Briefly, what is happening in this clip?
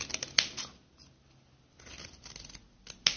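Multi-bladed fringe scissors snipping through thin cardstock, cutting it into narrow strips, in a few short bouts of cuts separated by quiet pauses.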